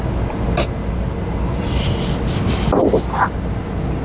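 Tasting glasses handled at a wooden bar. There is a small click about a second in, a soft breathy hiss around two seconds, and near three seconds a knock with a brief ring as a whiskey glass is set down on the wooden bar top.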